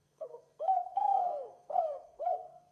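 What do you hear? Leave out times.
Spotted dove (tekukur) cooing.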